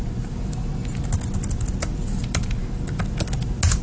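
Typing on a computer keyboard: a run of irregular key clicks, with one sharper, louder click near the end.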